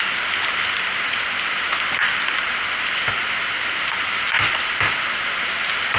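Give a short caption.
Irregular plastic clicks and knocks as the air filter is handled and pressed into place on a Stihl 290 chainsaw.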